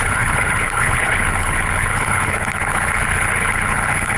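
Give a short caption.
Intermediate sprint car's engine, heard from the cockpit.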